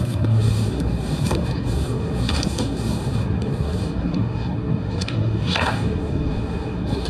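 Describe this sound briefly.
Paper pages of a small hardcover sketchbook rustling as they are leafed through.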